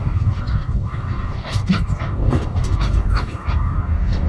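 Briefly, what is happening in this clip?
Pomeranian panting.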